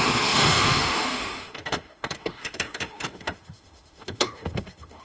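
Angle grinder grinding steel, a loud, steady grind that fades out about one and a half seconds in. Then a run of short, sharp metallic clicks and knocks from tools working at a car seat mount.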